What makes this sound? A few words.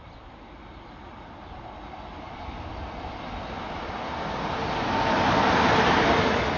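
train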